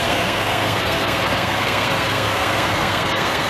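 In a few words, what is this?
diesel truck engine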